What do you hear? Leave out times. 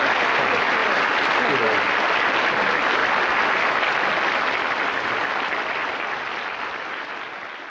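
Studio audience applauding.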